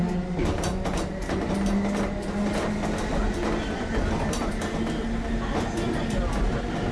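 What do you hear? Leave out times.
Mobo 621-series tram running, heard from inside the cab.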